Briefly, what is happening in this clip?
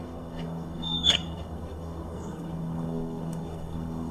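Bird chirps over a steady low hum.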